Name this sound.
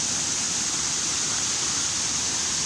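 waterfall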